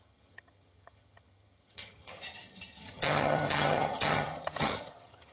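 Metal knocks on the steel drum firebox: a few light taps, then three louder clangs about half a second apart, each ringing on and dying away after about a second.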